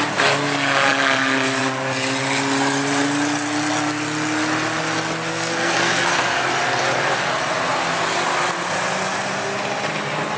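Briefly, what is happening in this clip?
Several Nissan Micra banger race cars' engines running hard round the oval, their pitch rising and falling as they accelerate and lift off, with more than one engine heard at once.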